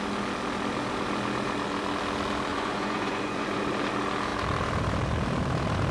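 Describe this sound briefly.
Helicopter in flight, heard from inside the cabin: a steady engine and rotor drone, with low rumbling gusts of wind on the microphone breaking in several times.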